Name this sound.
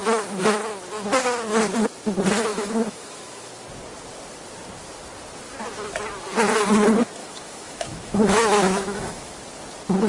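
fly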